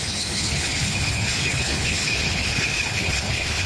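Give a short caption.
AirAsia Airbus A320-family airliner's jet engines spooling up for departure.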